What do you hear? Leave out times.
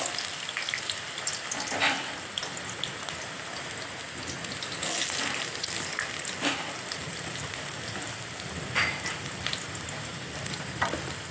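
Cubed raw potatoes frying in hot mustard oil in a steel kadai: a steady sizzle. Several louder bursts of crackling come as more potato pieces are dropped into the oil.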